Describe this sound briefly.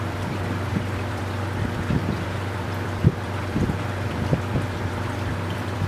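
Aquarium water circulation: an even splashing, trickling hiss over a steady low pump hum, with scattered irregular ticks.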